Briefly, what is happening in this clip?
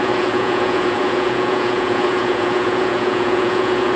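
GE GTW465 belt-drive top-load washer at full high-speed spin: a steady motor-and-basket whine over a rush of air from the spinning tub. It runs evenly with no knocking or banging, the sign of a balanced load and sound suspension.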